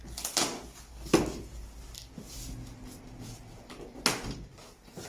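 A large cardboard carton being opened by hand, its top flaps scraping and rustling as they are worked loose and lifted. There are a few sharp cardboard snaps, the loudest about one and a half seconds in and another about four seconds in.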